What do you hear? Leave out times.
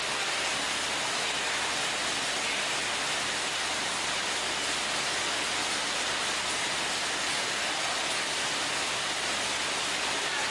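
Steady whooshing of air-bike fans being pedalled, an even rushing noise with no breaks.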